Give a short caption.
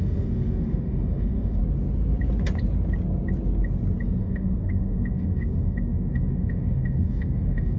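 Steady low rumble of a car's engine and tyres, heard inside the cabin while driving slowly in heavy traffic.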